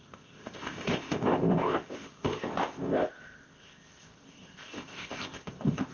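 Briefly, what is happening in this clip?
Hands working a car seat cover over its seat: irregular rustling and scratching with scattered sharp clicks.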